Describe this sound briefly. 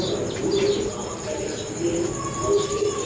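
Birds singing: short chirps and quick falling whistles, with low repeated cooing, over a steady high insect trill.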